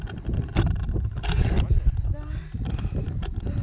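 Wind rumbling on a handheld camera's microphone, with clicks and rustles from handling the camera and the paragliding harness gear.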